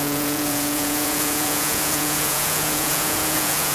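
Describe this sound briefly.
An RC plane's E-flite Power 160 brushless electric motor on 12S, driving its propeller, heard from on board: a loud, steady propeller drone whose pitch shifts slightly a few times as the throttle changes, over a rush of wind across the microphone.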